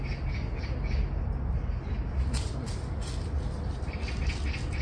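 Magpie chattering, a rapid run of harsh notes, near the start and again near the end, with a few short crackles of dry leaves in between.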